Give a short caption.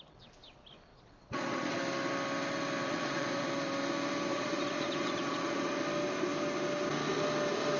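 Kenwood stick blender running in short bursts in its plastic beaker, grinding raisins into milk: two brief runs.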